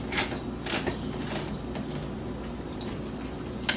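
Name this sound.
can opener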